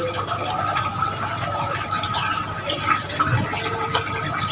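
A few faint, light clicks of fingers working a plastic mobile wifi modem's SIM card slot as the card is pressed out, over low room tone with a faint steady whine.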